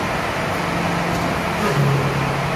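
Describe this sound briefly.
Steady running machinery noise with a low hum.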